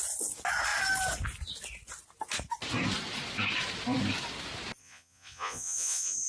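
Backyard animal sounds: chickens clucking, then young dogs scuffling and tearing at paper. After a cut near the end, a steady high-pitched tone.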